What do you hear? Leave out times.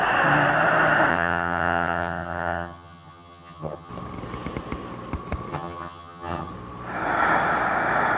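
Slow, deep paced breathing of a person doing qigong, audible on the microphone.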